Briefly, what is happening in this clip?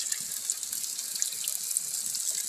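Food frying in a pan, a steady sizzling hiss with many small crackles and pops.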